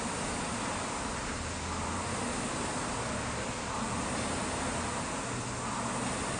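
Air rowing machine's fan flywheel whirring under hard rowing, swelling with each stroke about every two seconds.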